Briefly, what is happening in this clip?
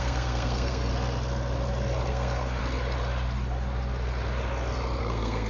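Heavy diesel engine of earthmoving machinery running under varying load. Its pitch dips and recovers several times.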